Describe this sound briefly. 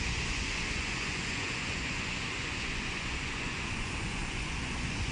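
Steady wash of small waves breaking on a sandy beach, with wind rumbling on the microphone.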